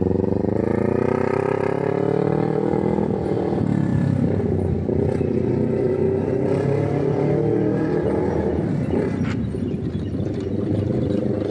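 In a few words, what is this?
motorcycle engine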